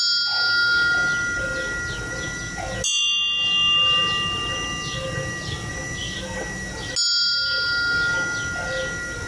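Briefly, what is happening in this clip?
Church bells tolling a death knell (toque de difunto).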